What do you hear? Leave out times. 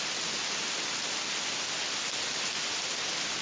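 Steady heavy rain falling with an even hiss.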